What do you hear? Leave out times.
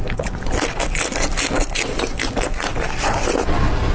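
Close-miked eating sounds.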